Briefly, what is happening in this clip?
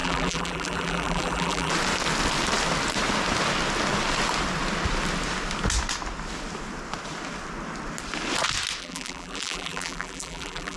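Dead branches being snapped and broken while gathering firewood.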